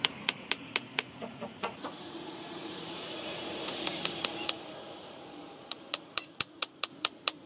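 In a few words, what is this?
knife handle fitting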